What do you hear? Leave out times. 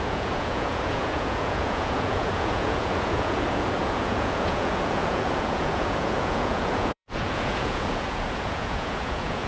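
Rushing water.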